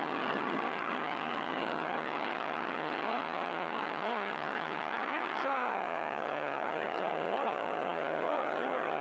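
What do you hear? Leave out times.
Stadium crowd noise: a steady, dense din of many voices through a TV broadcast mix.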